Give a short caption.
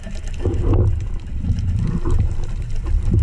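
Underwater rumble of moving water heard through an action camera's waterproof housing, with gurgles and bubble sounds as a spearfisher swims.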